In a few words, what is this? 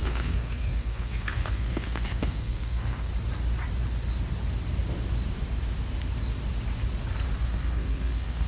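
insects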